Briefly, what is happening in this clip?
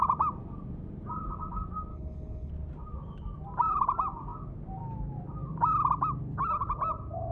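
Zebra dove (perkutut) cooing.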